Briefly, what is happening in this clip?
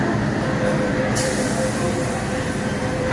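MTR M-Train electric multiple unit running along a station platform: a steady loud rumble.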